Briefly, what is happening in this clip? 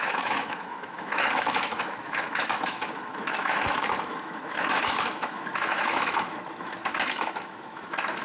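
Refrigerator door ice dispenser dropping ice cubes into a drink bottle.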